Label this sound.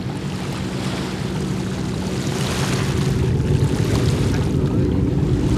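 waves and jet engines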